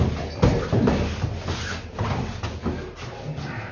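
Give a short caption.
Irregular dull thuds of heavyweight sparring: boxing gloves landing and feet stamping on the ring floor.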